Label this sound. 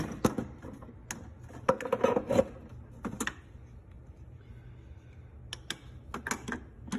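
wiring harness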